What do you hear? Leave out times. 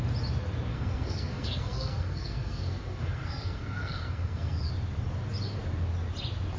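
Morning outdoor ambience.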